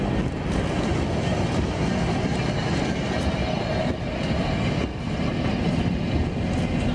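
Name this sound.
tram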